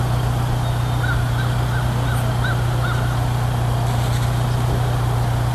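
A bird calls faintly about six times in quick succession, starting about a second in, over a steady low hum.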